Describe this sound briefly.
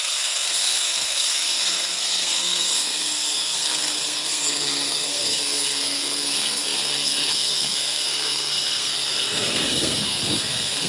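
Electric angle grinder cutting into the steel lip of a trailer ball coupler.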